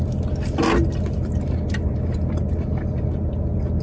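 People chewing fast food, with faint small clicks of mouth and food sounds, over a steady low hum in a car cabin. One short, sharp, loud noise comes about a second in.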